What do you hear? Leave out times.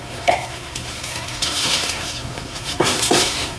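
Rustling and handling of an artificial leaf wreath taken off a door, with a few sharp knocks and clicks.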